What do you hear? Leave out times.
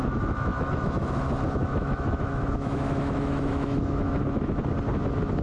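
Small motorboat's engine running steadily with the boat under way, its hum holding an even pitch, with wind noise on the microphone.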